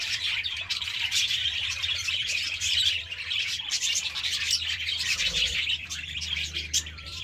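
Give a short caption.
A large flock of budgerigars chattering at once.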